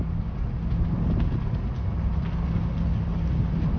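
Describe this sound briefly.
Wind rumbling on the microphone, with a steady low hum and scattered light clicks over it.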